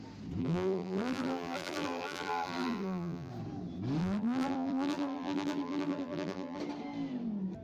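Audi R8 engine revved twice while standing. Each time the revs climb quickly and hold high for a few seconds. The first falls back gradually and the second cuts off sharply near the end.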